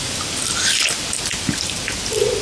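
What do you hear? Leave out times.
A purple-faced langur biting and chewing watermelon.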